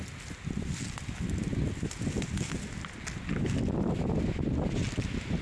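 Wind buffeting a phone's microphone outdoors: an uneven low rumble that dips early and swells again about halfway through, with a few faint clicks.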